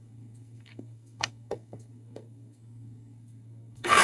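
Light plastic clicks and taps as the lid and jar of a toy kitchen mixer are fitted together, a few scattered over a couple of seconds. Near the end the toy mixer's small electric motor starts suddenly with a loud whirring that wavers slightly in pitch.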